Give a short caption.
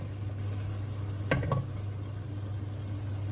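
Mixed vegetables stirred into a pan of simmering tomato stew with a wooden spoon: soft stirring and scraping.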